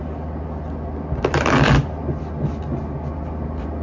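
A deck of tarot cards shuffled in one quick burst about one and a half seconds in, lasting about half a second.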